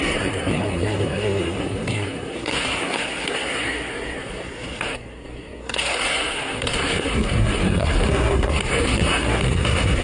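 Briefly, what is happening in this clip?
Rushing wind noise and rumble on a player-worn action camera's microphone during skating play on ice.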